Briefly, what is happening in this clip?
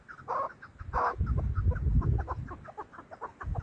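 Chukar partridges calling: a fast, steady run of short chuck notes.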